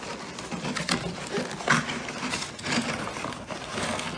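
Cardboard box being opened and handled by hand: irregular rustling and scraping of the box's flaps and cardboard, with a sharper click about two seconds in.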